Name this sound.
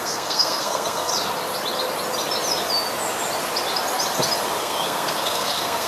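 birds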